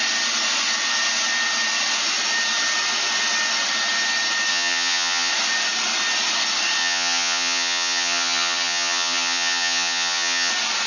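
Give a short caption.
Homelite handheld leaf blower switched on: its whine rises as it spins up.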